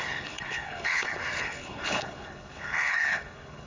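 Crows cawing: four harsh caws about a second apart, the loudest about three seconds in, with a few sharp clicks in between.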